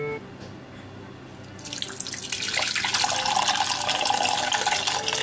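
Rasam, a thin South Indian soup, poured into a glass bowl: a splashing pour of liquid that starts about one and a half seconds in and grows louder.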